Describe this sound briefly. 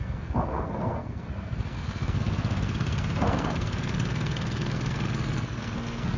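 Motorcycle engine running while the bike rides along, a steady low rumble mixed with wind on the microphone.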